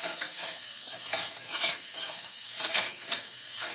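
Sliced turkey sausage sizzling in a frying pan while it is stirred with a utensil, which scrapes and clinks against the pan several times a second.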